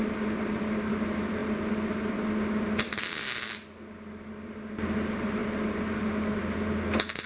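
MIG welder tacking a sheet-steel patch into a garden tractor hood: two short bursts of arc crackle, about three seconds in and again near the end. Between the bursts there is a steady machine hum.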